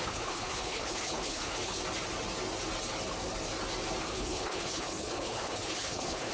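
High-pressure water jet from a sewer-jetting nozzle spraying and splashing into the standing water of a manhole chamber, a steady hiss and splatter over a continuous low machine drone from the vacuum truck.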